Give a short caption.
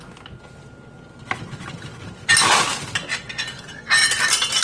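Metal kitchen utensils clinking and scraping against dishes while TVP is measured out.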